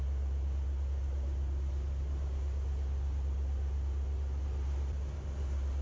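A sportfishing boat's inboard engines running with a steady low drone, under a hiss of wind and water, heard from the flybridge helm.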